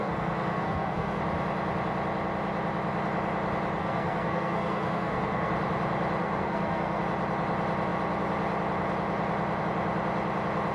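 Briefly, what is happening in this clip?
Steady diesel engine drone from the ships, a constant low rumble with an unwavering hum.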